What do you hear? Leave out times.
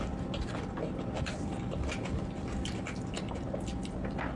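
Close-miked eating by hand: fingers squishing and mixing rice with curry on a steel plate, with irregular wet clicks and smacks, over a steady low hum.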